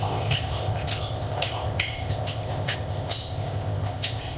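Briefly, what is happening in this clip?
Close-miked chewing of crunchy barbecue chicken wings: irregular crunches and wet mouth clicks, over a steady low hum.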